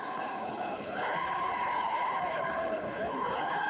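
A group of boys' voices chanting together in long, overlapping held cries, growing louder about a second in.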